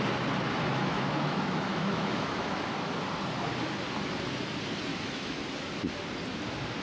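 Street traffic noise: a steady wash of vehicle sound that slowly fades, with one brief blip about five and a half seconds in.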